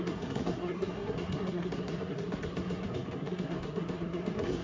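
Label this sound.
motorcycle engine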